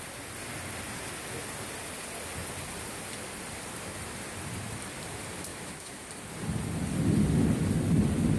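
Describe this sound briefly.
Heavy rain pouring steadily in a thunderstorm.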